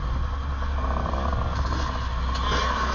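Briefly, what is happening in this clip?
Motocross bike engine running steadily at low revs as the bike rolls slowly along.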